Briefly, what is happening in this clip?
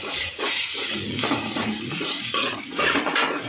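Metal spoon scraping against a metal pot with repeated strokes as sliced onions and shallots are stirred into hot coconut oil, with a light sizzle of frying underneath.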